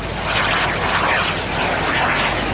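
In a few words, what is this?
jet engine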